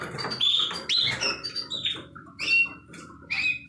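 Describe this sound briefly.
Many canaries in breeding cages chirping and calling, short overlapping chirps throughout, with wing flutters among them.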